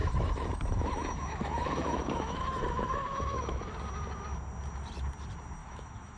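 1/10-scale Element RC Gatekeeper rock buggy crawling up rock: its electric motor and drivetrain whine, the pitch rising and falling with the throttle, over the tyres and chassis knocking and scraping on the rock. The whine fades about four and a half seconds in, leaving quieter knocks.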